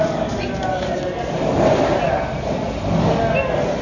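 Indistinct voices over steady background noise.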